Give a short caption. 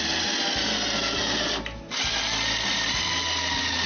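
Power drill driving screws through wooden slats into the lumber frame beneath.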